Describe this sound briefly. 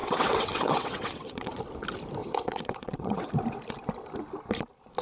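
Water sloshing and gurgling, heard partly underwater, as underwater hockey players swim and dive.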